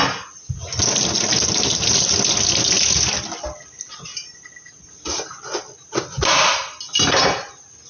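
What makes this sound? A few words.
water tap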